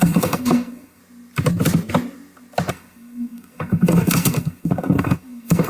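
Computer keyboard being typed on in quick bursts of keystrokes, with short pauses between the bursts.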